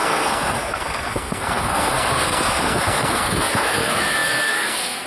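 Wind rushing over the microphone and skis scraping over groomed snow on a downhill run, a steady hiss with low rumbling buffets.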